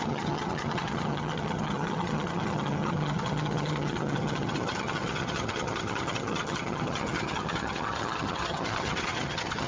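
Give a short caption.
Engine of a 20-ton crawler bulldozer running as the machine drives forward and climbs onto a car, with a fast, even clatter throughout.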